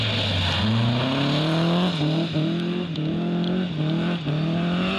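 Opel rally car's engine at high revs as it passes on wet gravel and pulls away. Its pitch climbs about a second in, then drops briefly four or five times as the throttle is lifted and reapplied.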